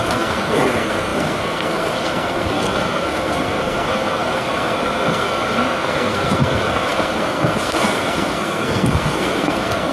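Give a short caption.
Steady outdoor background noise at a ballpark.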